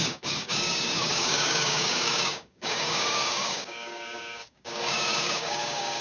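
Cordless drill driving a small hole saw into plywood: a few quick trigger blips, then the motor running and the saw cutting in three runs, with short stops about two and a half and four and a half seconds in. The middle run goes quieter toward its end.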